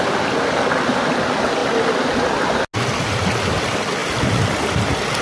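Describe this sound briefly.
Shallow rocky stream, water running steadily over stones and a small cascade.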